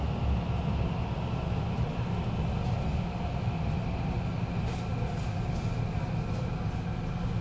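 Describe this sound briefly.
Kawasaki–CRRC Qingdao Sifang CT251 metro train heard from inside the carriage: traction motors whining over the steady rumble of wheels on rail. The motor tone falls slowly and the noise eases as the train slows into a station.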